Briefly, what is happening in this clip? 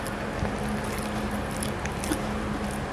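Chewing, and soft wet squishing as boiled vegetables and rice are mashed and mixed by hand on a plate, with scattered small clicks, over a steady low hum.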